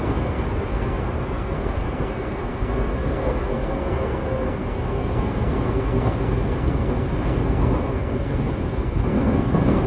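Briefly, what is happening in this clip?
Toei 5300 series subway train (set 5308F, Mitsubishi GTO-VVVF traction equipment) running between stations, heard from inside the car: a steady rumble of wheels and motors.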